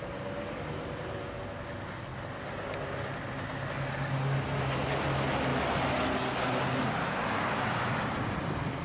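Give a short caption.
Scania V8 truck engine running on the road, its pitch rising and falling with the revs, with two brief sharp sounds along the way.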